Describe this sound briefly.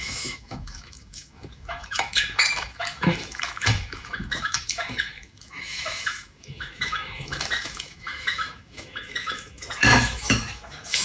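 A metal spoon clinking and scraping in a metal pan of soup, with sipping and eating from the spoon in between. Short irregular clicks throughout.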